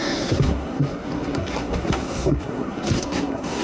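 Paperback books being handled and set down one after another: a handful of soft knocks and thumps with light paper handling in between, the sharpest about three seconds in.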